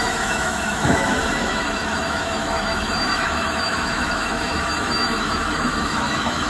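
LNER A3 steam locomotive Flying Scotsman moving slowly past the platform: a steady hiss with a faint high squeal from the wheels, and a single clank about a second in.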